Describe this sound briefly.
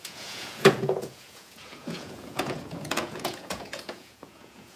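Bedclothes rustling and scattered knocks and bumps of people moving hurriedly about a bedroom and handling things at a nightstand.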